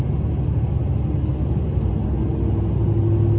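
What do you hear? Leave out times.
JR Shikoku 2700 series diesel railcar running, heard from on board: a steady low rumble of engine and wheels.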